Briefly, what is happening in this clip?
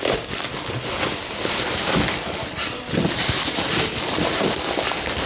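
Plastic bubble wrap rustling and crinkling as it is cut open with a knife and pulled off a coilover part, a dense run of small crackles.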